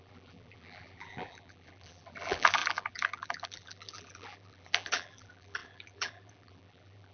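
Small sharp clicks and rattles at a budgerigar cage, with a denser rustling clatter about two and a half seconds in and a few crisp clicks near six seconds, over a steady low hum.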